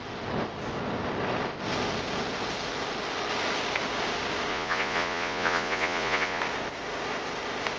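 Steady hiss of noise, like static or rain, with a quick run of sharp clicks about four and a half seconds in.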